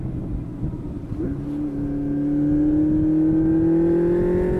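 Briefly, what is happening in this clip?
1992 Honda CB750 Seven Fifty's carburetted inline-four on a stock exhaust with the mufflers removed, under way.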